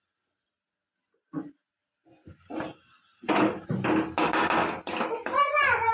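After water is added to the chicken frying in a steel wok, loud sizzling with a steel ladle knocking and scraping against the pan starts about halfway in. Near the end a child's whining voice comes in.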